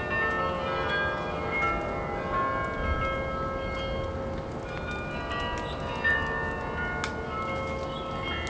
Raamgracht, Amsterdam, Netherlands - Sparrows, Doves, Carillon of Zuiderkerk
Recorded under a shrub, one of the few places in the city where sparrows still meet